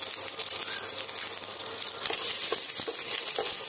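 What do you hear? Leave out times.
Curry leaves, mustard seeds, chana and urad dal and dried red chillies sizzling in hot oil in a nonstick pan, with scattered small pops, as a wooden spatula stirs them.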